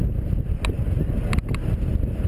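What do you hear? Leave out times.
Road and engine noise from inside a moving minibus taxi: a steady low rumble with wind buffeting the microphone at the open window and scattered rattles and knocks.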